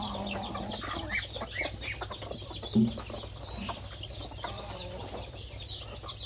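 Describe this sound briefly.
A flock of free-range poultry feeding.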